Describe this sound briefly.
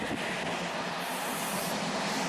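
Passenger train running along the line, heard from on board.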